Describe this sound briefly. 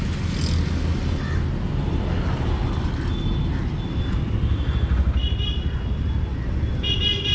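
City road traffic: engines and tyres of passing vehicles make a steady rumble.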